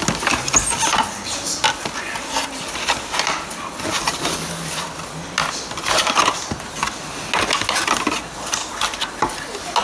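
Hard white plastic panels of an IKEA BYGGLEK LEGO storage box being handled and lifted out of their cardboard packaging: irregular sharp clicks and knocks as the pieces clack against each other and the box.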